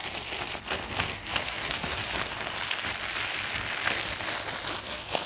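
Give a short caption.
Clear plastic wrapping crumpled and crinkled in the hands: a dense, continuous crackling made of many tiny snaps.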